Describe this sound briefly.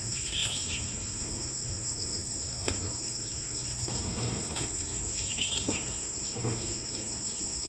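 A steady, high-pitched drone of forest insects, with scattered rustles and sharp snaps from fruit clusters and twigs being picked.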